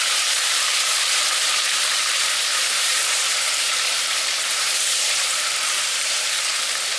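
Ginger-garlic paste sizzling loudly as it fries in hot oil with whole spices in a stainless steel pot, stirred with a spatula; a steady frying hiss.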